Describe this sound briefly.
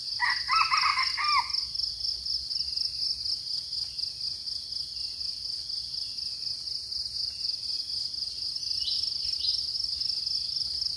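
Steady high insect chorus pulsing rapidly.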